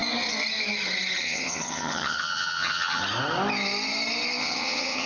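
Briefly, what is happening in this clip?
Honda S2000's four-cylinder engine revving hard while drifting, its pitch rising and falling again and again, with tyres skidding and squealing.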